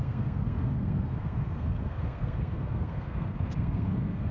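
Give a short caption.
Jet airliner engine noise: a loud, deep, steady rumble.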